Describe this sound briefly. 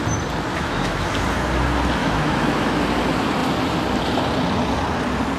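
Road traffic running past.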